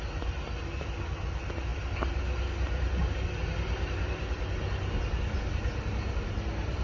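Diesel multiple unit's engines running low and steady as the railcar moves slowly closer, growing slightly louder.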